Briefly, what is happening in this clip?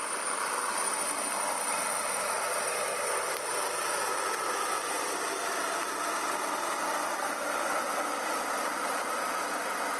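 Air ambulance helicopter running, its rotor and turbine engine making a steady loud noise.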